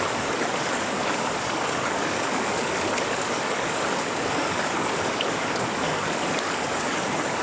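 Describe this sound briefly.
Stream water flowing steadily, an even rushing without breaks.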